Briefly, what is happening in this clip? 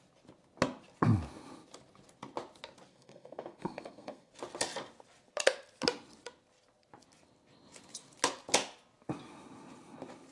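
A plastic diffuser lens being fitted into an aluminum LED strip channel: irregular clicks and knocks, with short stretches of rubbing noise between them.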